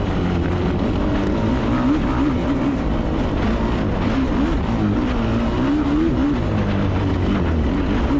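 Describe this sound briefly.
Yamaha YFZ450R's single-cylinder four-stroke engine under race throttle, heard from an onboard camera on the quad; the engine pitch keeps rising and falling as the rider works the throttle and gears.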